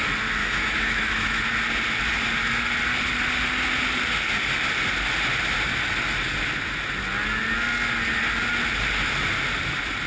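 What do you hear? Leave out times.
Ski-Doo 800 snowmobile's two-stroke twin engine running while riding, its note rising and falling several times as the throttle is eased and opened again. A steady rushing noise runs underneath.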